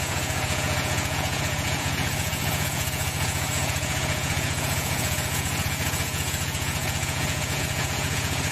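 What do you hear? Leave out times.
Band sawmill running steadily with its blade in a large log, a loud continuous machine hum.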